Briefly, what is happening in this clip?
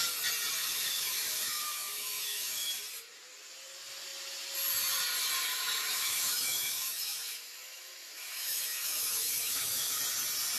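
Handheld angle grinder cutting through stainless steel pipe, a steady harsh grinding whine.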